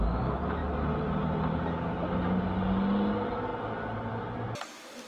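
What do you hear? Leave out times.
Road traffic at an intersection: vehicle engines and tyres as cars and a box truck pass.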